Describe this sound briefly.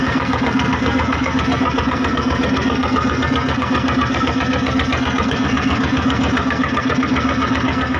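A fishing boat's inboard engine running steadily, heard from on deck, with a fast even beat over a steady low hum.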